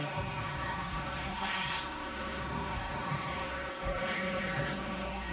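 Dexter electric palm sander running steadily as it sands a varnished wooden cabinet door, a continuous motor whine with the rasp of the sanding pad on the wood.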